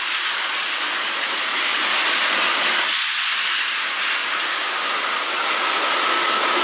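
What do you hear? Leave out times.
Freight train of tank cars rolling past: a steady rush of steel wheels on rail, with the wheels clicking over rail joints.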